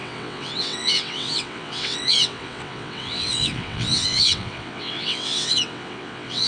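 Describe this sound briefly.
Juvenile rails calling with short, thin, high-pitched notes that bend in pitch.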